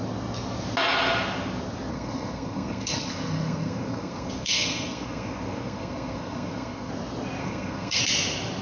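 Glass laboratory glassware clinking and knocking as a glass pipette and a glass reagent bottle are handled: a sharp, ringing clink about half a second in, smaller clinks a couple of seconds apart, and a quick double clink near the end.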